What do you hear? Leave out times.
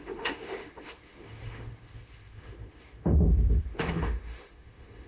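Interior closet door being swung shut, with a few light clicks from the door and latch.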